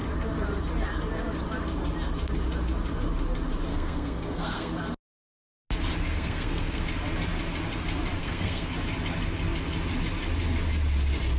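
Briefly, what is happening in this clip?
Cabin noise of an NAW trolleybus on the move: a steady low rumble with a constant electrical hum.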